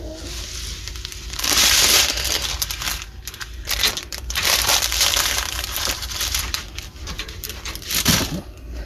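Plastic packaging rustling and crinkling in irregular bursts as the diamond painting kit's sealed drill bags and plastic-film-covered canvas are handled and smoothed flat; the loudest burst comes about one and a half seconds in.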